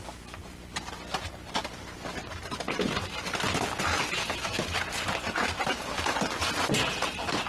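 Unbroken draft horse's hooves thudding and scuffing in corral dirt as it moves about, a run of uneven knocks that gets busier and louder about halfway through.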